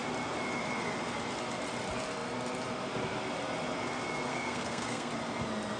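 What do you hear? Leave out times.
A vacuum cleaner running steadily on carpet with a constant whine.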